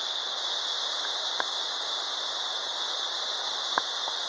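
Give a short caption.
Steady rushing of a 70 m straight-drop waterfall and the rocky stream below it, an even hiss with a bright high edge. A few faint clicks now and then.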